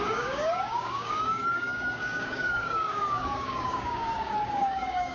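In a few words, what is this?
siren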